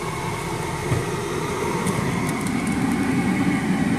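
Steady rush of a BMW X5's air-conditioning blower running on max cold inside the cabin, over the engine idling, growing gradually louder near the end.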